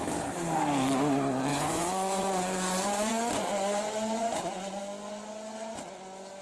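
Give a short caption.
Rally cars, among them a Ford Fiesta and a Škoda Fabia, accelerating hard out of a hairpin one after another: three loud passes, each with the engine revving up and down through gear changes before fading, with tyre squeal as the cars slide through the bend.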